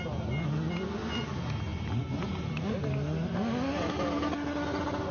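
Rallycross race cars on track: engine pitch drops and climbs several times as the cars work through the gears, then rises in one long climb under acceleration and holds high near the end, with more than one engine overlapping.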